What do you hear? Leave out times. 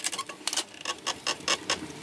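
Hand-tool work on the plasma cutter's air pressure switch fitting: scattered metal clicks and clinks.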